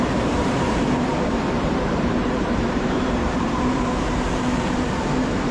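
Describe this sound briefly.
Madrid Metro train pulling into an underground station and running along the platform: a loud, steady rumble of wheels and motors with a faint steady whine.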